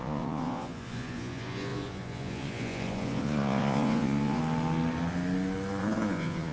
Soundscapes > Other
Supermoto Polish Championship - May 2025 - vol.1 - Racing Circuit "Slomczyn"
Recorded on TASCAM - DR-05X; Field recording on the Slomczyn racetrack near Warsaw, PL; Supermoto Championship;
supermoto, race, motorbikes, championship, racing, motorcycles, racetrack, bikes, high-speed